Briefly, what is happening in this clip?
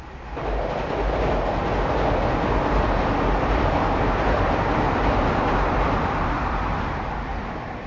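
A Tokyu Den-en-toshi Line train crossing a steel truss railway bridge.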